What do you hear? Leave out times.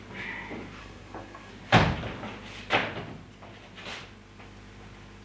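A series of hard knocks and bangs on the stage around a grand piano.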